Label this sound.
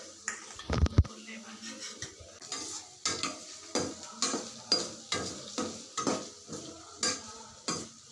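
stirring pan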